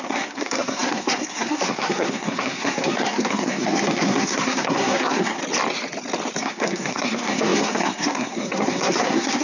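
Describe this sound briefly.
Mountain bike ridden downhill over a rocky trail: tyres rolling over stones, with a continuous rattle and frequent sharp knocks from the bike.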